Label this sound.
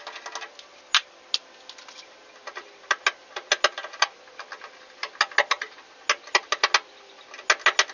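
handling noise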